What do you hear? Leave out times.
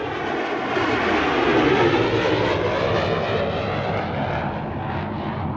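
Paramotor's two-stroke engine and caged propeller at full power on a takeoff run, passing close by.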